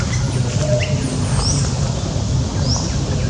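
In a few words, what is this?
bird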